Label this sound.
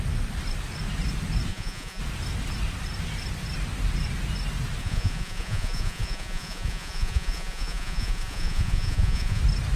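cricket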